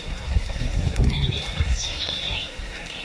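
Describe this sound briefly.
Water splashing and sloshing in a plastic bucket as a hand scoops up a small carp, over a low irregular rumble.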